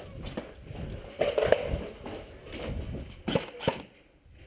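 Footsteps crunching over dirt and debris with gear and clothing rustling close to the microphone, broken by irregular knocks, two sharp ones near the end.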